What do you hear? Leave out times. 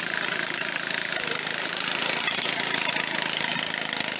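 Snapper rear-engine riding mower's 13.5 hp Briggs & Stratton engine running with a metallic rattle, which the owner puts down to the mowing deck rattling, or maybe the muffler.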